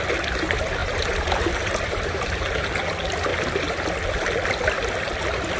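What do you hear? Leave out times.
Creek water running and babbling steadily.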